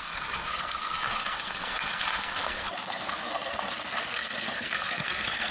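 Spring water trickling down a small rocky streambed, then, from about halfway through, a closer, brighter stream of water pouring from a wooden spout and splashing onto the ground.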